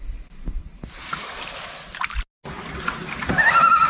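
Water trickling and dripping around a canoe, with a bird calling in clear held whistled notes near the end.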